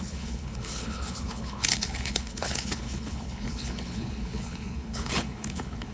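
Baseball cards and plastic card holders being handled: a few short, sharp rustles and scrapes of card and plastic, the loudest about two seconds in and another a little after five seconds, over a low steady hum.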